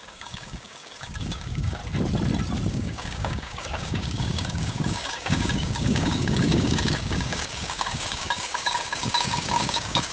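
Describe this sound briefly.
Draft-horse team pulling a fore-cart and a drag harrow across a field: continuous metallic clinking and jingling of chains and harness as the rig moves.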